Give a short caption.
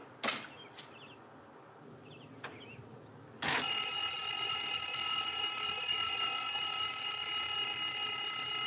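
Bedside alarm clock going off as a wake-up alarm.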